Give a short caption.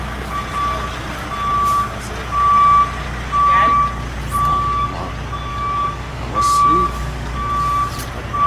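Semi truck's reversing alarm beeping at an even pace over the low running of its diesel engine as it backs up.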